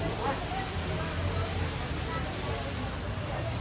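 Chatter of passersby in a busy pedestrian alley: several voices talking indistinctly at once, over a steady low hum.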